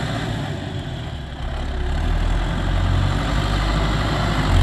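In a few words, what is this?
tractor engine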